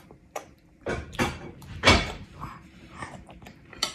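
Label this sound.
spoon and bowl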